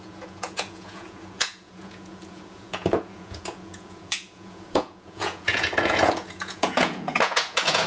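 Hard plastic clicks and clatter as interchangeable plug adapters are clipped onto and off a plastic plug-in power supply and set down on a desk, with a spell of rustling in the last few seconds.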